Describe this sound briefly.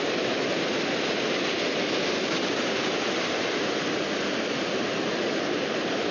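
Ocean surf.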